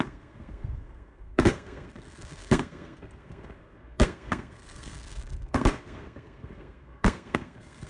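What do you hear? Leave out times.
Consumer fireworks battery ('4 i 1 Bombebrian') firing shot after shot.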